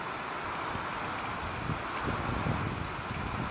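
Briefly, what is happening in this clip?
Heavy rain pouring steadily in a severe thunderstorm.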